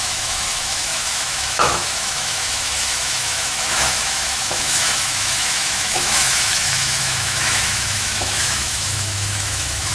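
Soaked drumstick leaves sizzling as they are stirred into frying onion and tomato in a steel kadai, the slotted steel spoon scraping through them, with one sharp clack of the spoon on the pan about one and a half seconds in.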